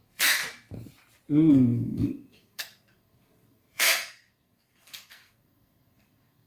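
Toy gun firing toy bullets twice, about three and a half seconds apart, each shot a sharp crack. A short voice-like sound comes between the two shots.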